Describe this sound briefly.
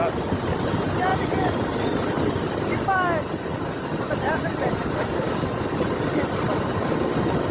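Motorcycle engine running steadily while riding over a desert track, with wind rushing over the microphone and a few brief voices.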